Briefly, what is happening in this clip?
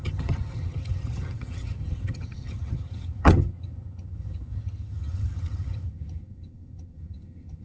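Handling and movement noises inside a car's back seat.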